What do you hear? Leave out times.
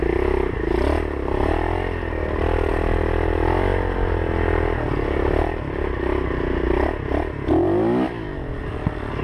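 Pit bike's small single-cylinder four-stroke engine heard close up from the rider's own bike, its pitch rising and falling as the throttle is worked on a dirt trail, with rattles from the bike.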